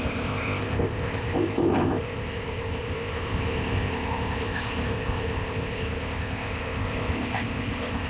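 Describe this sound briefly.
JCB tracked excavator running steadily while its bucket digs into a rocky slope.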